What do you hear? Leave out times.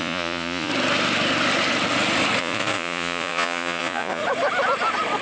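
Stock Toro riding lawn mower's small engine running steadily as it drives over sandy dirt.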